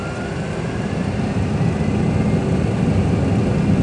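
Simulated Boeing 737 Classic jet engines spooling up for takeoff: a whine rising in pitch over the first two seconds and a low rumble that grows steadily louder as thrust comes up.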